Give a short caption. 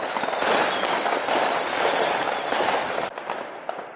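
Fireworks going off: aerial shells bursting.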